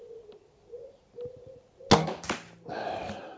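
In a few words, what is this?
air rifle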